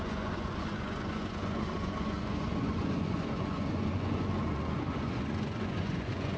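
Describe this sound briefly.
A CC 201 diesel-electric locomotive (GE U18C) and its train of loaded ballast hopper wagons pass close by, engine running and wheels clacking over the rails.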